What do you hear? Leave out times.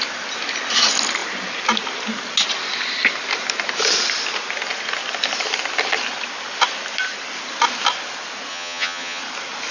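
A cat licking at a snack and at its own lips, taking only small licks: irregular soft wet clicks and smacks, a few of them sharper and louder.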